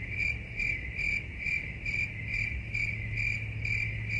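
Steady, even chirping at about two chirps a second, high and unchanging in pitch like a cricket's, over a low steady hum.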